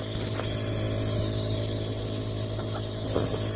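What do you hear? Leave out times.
Nebulizer compressor running with a steady motor hum, with a couple of faint brief rustles.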